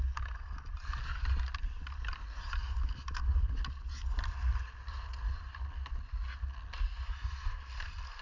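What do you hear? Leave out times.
Ice hockey skates carving and scraping on rink ice, with frequent sharp clacks of sticks and puck, over a steady low rumble of wind buffeting an action camera's microphone.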